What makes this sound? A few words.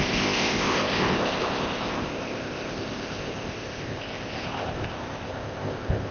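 ocean surf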